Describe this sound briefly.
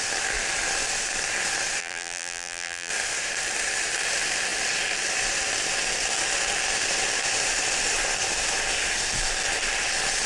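Food frying: a steady sizzle.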